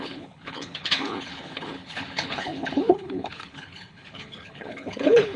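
Fantail pigeon cooing twice, about three and five seconds in, with rustling and clicking noises around the coos.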